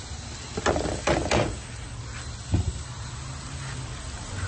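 A few sharp knocks of utensils against the rim of a frying pan as ground spices are tipped into fried onions: three close together about a second in, then one more near the middle. A low steady hum runs underneath.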